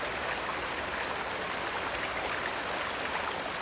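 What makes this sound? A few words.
running water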